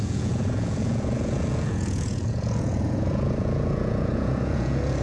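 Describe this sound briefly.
ATV engine running steadily as the quad rides a dirt trail, heard up close from the machine itself, with its speed rising and falling a little.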